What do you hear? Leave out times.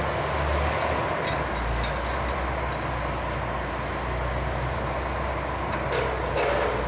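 Logging machine's engine running steadily, with sharp knocks and clanks of logs or metal.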